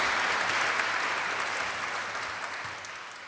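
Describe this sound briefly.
Concert audience applauding in a church, the clapping fading out steadily.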